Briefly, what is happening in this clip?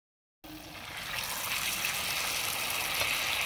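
Battered banana cakes deep-frying in hot oil, a steady sizzle.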